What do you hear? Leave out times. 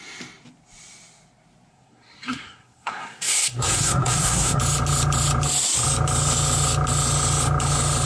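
Airbrush spraying paint.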